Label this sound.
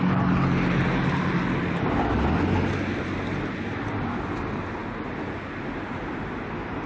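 traffic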